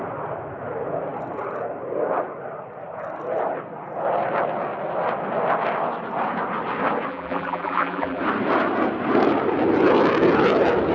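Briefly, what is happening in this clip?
F/A-18C Hornet's twin General Electric F404 turbofan engines in display flight.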